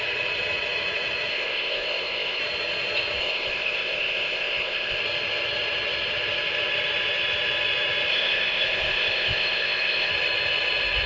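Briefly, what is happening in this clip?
HO scale model freight train of gondola cars running along the track.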